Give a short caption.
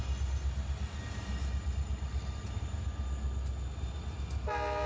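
Freight train hauled by several diesel locomotives passing at a grade crossing, with a deep rumble throughout.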